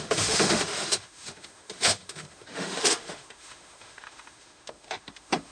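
Rustling and knocking from handling in a car's boot, with a few sharp clicks near the end as the lid of an old suitcase is shut.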